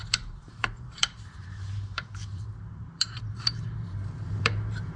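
Scattered sharp metal clicks and clinks as a 17 mm hex key is worked on a Vanagon manual transmission's fill plug to snug it up, over a low steady hum.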